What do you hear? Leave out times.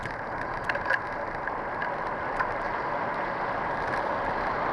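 Bicycle riding on an asphalt road: a steady rush of tyre and wind noise that slowly grows louder.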